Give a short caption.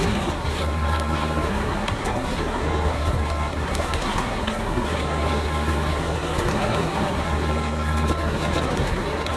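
MCI D4500 coach's Detroit Diesel Series 60 engine running steadily under way, heard inside the passenger cabin: a low drone with a slow, regular throb, over road and body noise.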